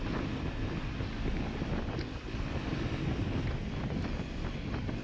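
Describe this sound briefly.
Honda dual-sport dirt bike's single-cylinder engine running continuously while riding a rough dirt trail, heard close up from a camera mounted on the bike.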